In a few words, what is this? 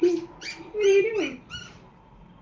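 squeaky toy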